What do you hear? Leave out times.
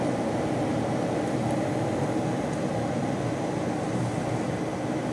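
Cooling fans of a rackmount PC in an ARK IPC-4570 case running, a steady whir, not outrageously loud.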